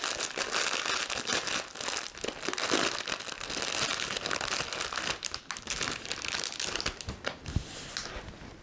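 Clear plastic bag crinkling and rustling as a bundle of embroidery thread is worked out of it, dense crackling that thins out near the end.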